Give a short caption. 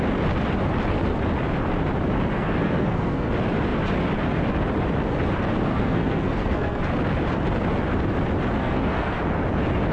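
Honda Super Cub C125's single-cylinder engine and wind noise while riding.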